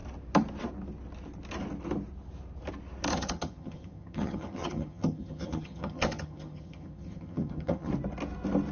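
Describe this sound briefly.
Scissors cutting through the stiff plastic of a 20-litre water bottle: irregular crackles and sharp snaps of the plastic, a few louder ones scattered through.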